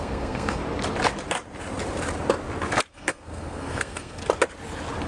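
Longboard with Carver C7 trucks rolling and carving on a concrete skatepark bowl: a steady wheel rumble with several sharp clicks and knocks. The sound drops out briefly about two and a half seconds in.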